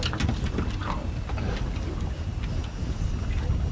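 Low, uneven rumble of wind on the microphone aboard a small fishing boat on choppy open water, with a few faint clicks near the start.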